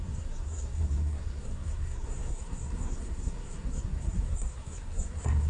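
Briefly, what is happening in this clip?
House finch nestlings begging.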